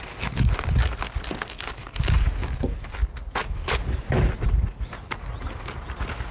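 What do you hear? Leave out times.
A kitchen knife cutting through heads of napa cabbage, the crisp leaves cracking and crunching in short irregular snaps, over a low rumble.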